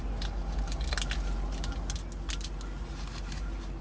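Scattered small clicks and crinkles of hands handling a small packet of ginseng energy pills as a pill is taken out, over a steady low hum.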